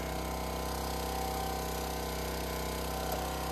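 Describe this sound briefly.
Gas engine of a County Line 25-ton hydraulic log splitter running steadily as it drives the ram, with three sharp cracks as logs split on the wedge.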